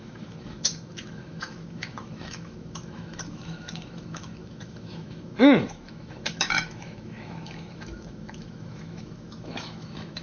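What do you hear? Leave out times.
Close-up eating sounds: chewing and mouth clicks from mouthfuls of rotisserie chicken and macaroni and cheese.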